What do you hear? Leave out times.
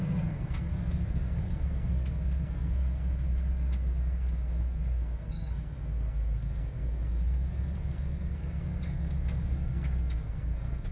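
The engine of a 1961 Chevrolet Apache 10 panel truck is running as the truck drives, heard from inside the cab as a steady deep rumble.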